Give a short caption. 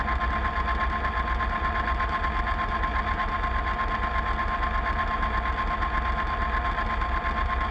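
Drive of a model tug with Voith Schneider propellers, running with a steady mechanical hum heard through the camera mounted on its deck.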